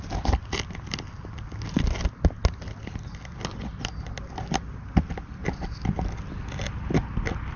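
Footsteps walking on a woodland path, leaves and twigs crunching and crackling underfoot in an irregular pace, with a few harder steps about a third of the way in.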